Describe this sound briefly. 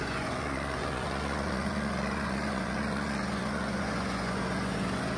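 John Deere 5210 tractor's three-cylinder diesel engine running steadily under heavy load, pulling a disc harrow through tilled soil.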